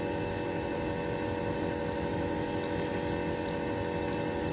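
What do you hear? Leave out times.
Khajoor pieces of maida dough deep-frying in oil on a slow flame: a steady, even sizzle of bubbling oil, with a constant hum underneath.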